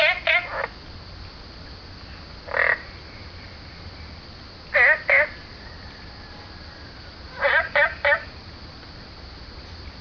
Green House Hostel, Puli Township - Frog chirping
Ecological pool, Frog chirping, Early morning, Crowing sounds
Nantou County, Taiwan, 3 September 2015